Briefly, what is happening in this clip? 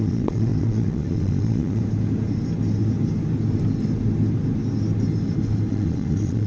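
Steady low rumble of engines and airframe heard inside the cabin of a Boeing 777-200 as it taxis, with a few faint clicks from the cabin.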